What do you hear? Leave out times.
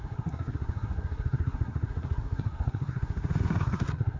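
Geon Scrambler 250's single-cylinder engine running with a fast, even exhaust pulse as the motorcycle rides along.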